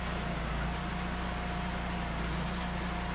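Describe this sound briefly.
Ditch Witch compact tracked trencher running steadily under load as it digs, with a thin steady whine above the engine.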